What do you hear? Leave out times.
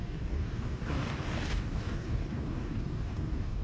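Wind rumbling on the microphone over ocean water sloshing around the camera at the surface.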